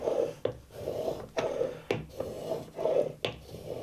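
Steel plane iron in a honing guide being rubbed back and forth on a wet waterstone in steady, rhythmic strokes, with a sharp click about every second and a half. This is the honing of a 30° micro-bevel on the edge.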